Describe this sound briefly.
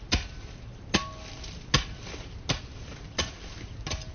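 A hoe chopping into hard, dry clay soil as planting holes are dug.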